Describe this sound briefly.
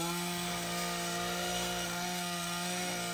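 Gas chainsaw running steadily under load as it cuts through a wooden post, its engine holding one high note.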